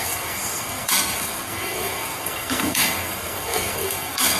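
Wooden spatula stirring a thick chicken and vegetable stew in a stainless steel pot, with about six sharp knocks as it strikes the pot.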